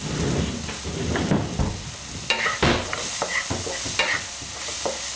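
Food sizzling in a wok while a wooden spatula stirs and scrapes it, with a few sharper scrapes and knocks against the pan in the second half.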